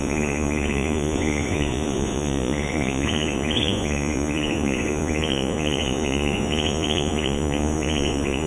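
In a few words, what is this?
insect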